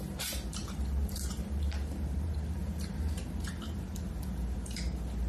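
Close-up wet chewing of a mussel, with smacking mouth sounds and a few short, sharp clicks as the shells are handled, over a low steady hum.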